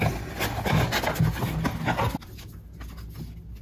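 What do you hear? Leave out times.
Trading cards rubbing and sliding against each other as a stack is handled, with a few sharper flicks.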